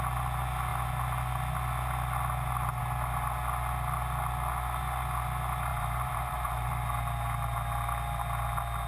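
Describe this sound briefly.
Camera copter's motors and rotors running steadily in flight, heard from the onboard camera.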